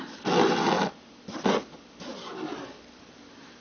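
Embroidery thread, doubled, being drawn through cloth stretched in an embroidery hoop: a rasping swish of the thread pulled through the fabric about half a second in, a short one a little later and a fainter one near the middle.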